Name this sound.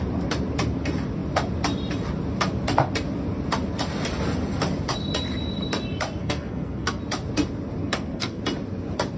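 spatula on griddle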